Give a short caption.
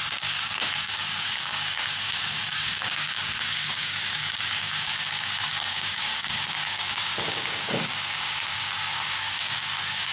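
Food sizzling in a frying pan: a steady hiss with many small crackles throughout, over a faint low hum.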